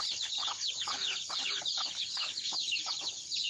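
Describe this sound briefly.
A flock of free-range chickens clucking while they feed, over a constant chorus of quick, high, falling peeps, with a steady high hiss behind.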